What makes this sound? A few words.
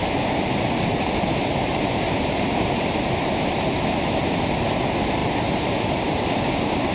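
floodwater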